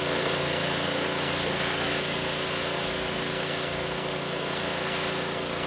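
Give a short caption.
Pressure washer running steadily.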